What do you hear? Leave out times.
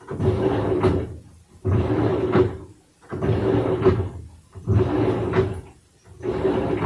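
Samsung top-loading washing machine in its wash cycle.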